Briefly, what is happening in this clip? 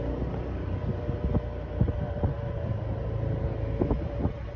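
Street traffic and engine noise heard from a moving bike, with wind buffeting the microphone as a low rumble.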